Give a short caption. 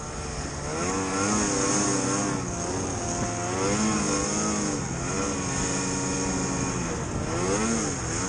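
Snowmobile engine under throttle while riding through deep powder snow.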